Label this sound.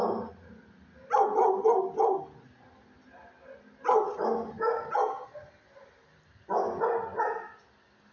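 dog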